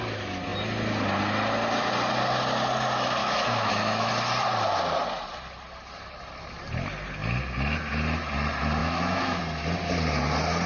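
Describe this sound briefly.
Toyota Land Cruiser 70-series engine revving up and down as the vehicle is slid around on ice.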